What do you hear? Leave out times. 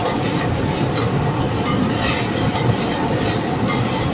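Long-handled metal spoon stirring a frying onion-tomato masala in a pot on a gas stove, clinking and scraping against the pot at irregular moments over a steady frying sizzle.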